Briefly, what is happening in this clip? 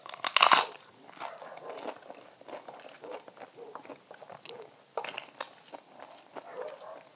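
Close eating sounds of a person chewing a mouthful of rice and dal, with many small crackles and mouth clicks.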